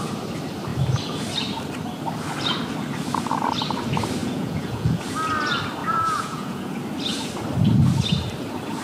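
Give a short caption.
Crow cawing.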